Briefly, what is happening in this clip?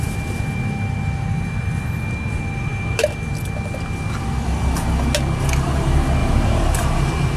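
Gas wok burner running under an empty iron wok.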